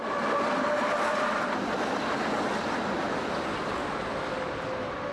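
City street traffic noise: a steady rush of passing vehicles, rising just after the start and easing slightly toward the end, with a faint steady hum.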